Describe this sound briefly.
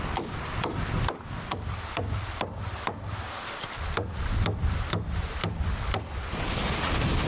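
Claw hammer driving nails into weathered barn-wood boards.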